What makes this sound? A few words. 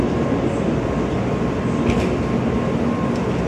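train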